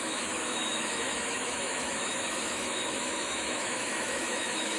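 Heavy-duty wet/dry shop vacuum running steadily as it sucks up wet floor-stripper slurry from vinyl composition tile: an even rush of air with a thin, high motor whine.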